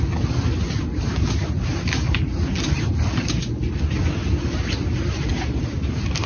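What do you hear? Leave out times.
Root rake scratching and combing through the fibrous roots and loose potting soil of a bare-rooted cherry tree: a run of small scratchy ticks.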